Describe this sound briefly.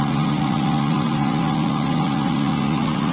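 Bench grinder motor running steadily, spinning a felt buffing wheel used to polish a spoon carving knife's blade.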